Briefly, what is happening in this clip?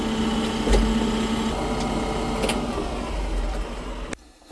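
TYM T754 tractor's diesel engine running at raised revs.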